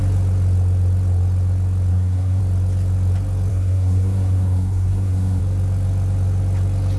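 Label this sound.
car exhaust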